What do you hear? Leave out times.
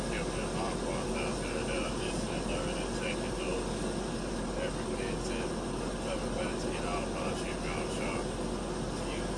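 Steady engine and road drone heard from inside a moving vehicle's cabin.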